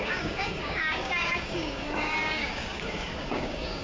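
High-pitched children's voices calling and chattering, loudest about a second in and again around two seconds, over the general hubbub of a busy shop.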